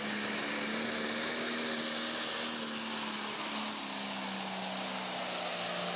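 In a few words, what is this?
tractor engine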